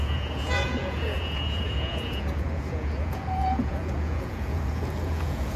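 Outdoor road ambience with a steady low rumble, a brief horn toot about half a second in, and a thin steady high-pitched tone that stops about halfway through.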